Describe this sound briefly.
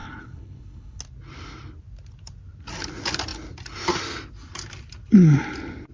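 Fingers handling small plastic LEGO bricks while pressing a sticker onto a 1x6 brick: scattered light clicks and rustles of plastic.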